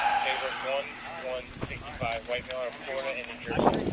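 Indistinct voices talking in the background, with a short burst of noise at the start and a rustling noise near the end.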